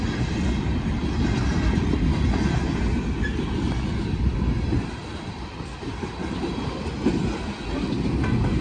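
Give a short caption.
A long freight train of empty coal cars rolling past at close range: a steady, heavy rumble of wheels on rail with clickety-clack over the rail joints.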